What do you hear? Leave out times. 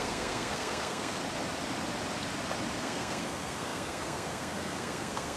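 Steady rushing of a fast-flowing river.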